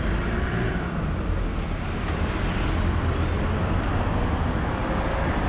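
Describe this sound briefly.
A motor vehicle's engine idling with a steady low hum.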